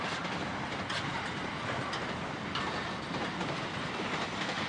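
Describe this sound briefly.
Container wagons of a long intermodal freight train rolling past: a steady rumble of steel wheels on the rails, with scattered clicks from the wheels.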